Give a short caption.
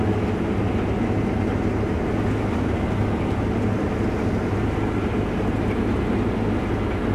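Combine harvester with a hydrostatic drive running steadily while cutting wheat in the hills, an even engine and machinery drone.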